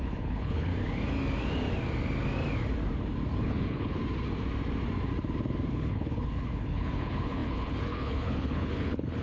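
Triumph Tiger 900 GT motorcycle's three-cylinder engine running steadily while riding, with a brief high whine that rises and falls about half a second in.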